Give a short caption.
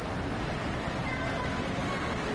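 Steady city street noise: a continuous low rumble of traffic.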